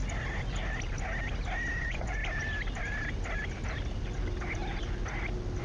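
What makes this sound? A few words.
baby birds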